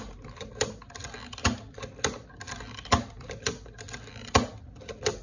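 Lego Technic counter-snapping mechanism being worked by hand: a run of sharp plastic clicks, roughly two a second at uneven spacing, as the toggle lever trips and the frame snaps back against the push.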